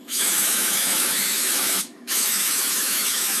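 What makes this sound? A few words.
aerosol spray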